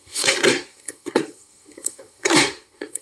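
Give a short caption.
Hard plastic clicks and knocks of a VHS cassette and its case being handled: several separate clacks.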